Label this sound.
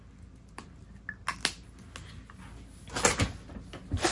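plastic bag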